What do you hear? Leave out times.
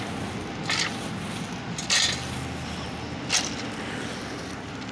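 Hand scraping and scooping into wood-chip mulch and dirt, digging a hole.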